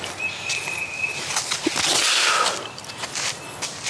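A disc golfer's forehand drive off a concrete tee pad: a short rush of scuffing noise about two seconds in as the throw is made.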